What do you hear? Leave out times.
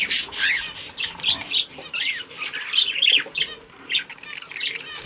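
Budgerigars chattering in a cage.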